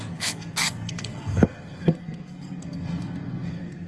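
A few short squirts of aerosol carburettor cleaner sprayed into a carburettor float bowl to soak off varnished fuel, then two sharp knocks about half a second apart, then faint light ticking as a ratcheting spanner is worked.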